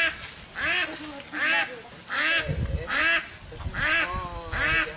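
An animal calling over and over, short calls evenly spaced about one every 0.8 seconds.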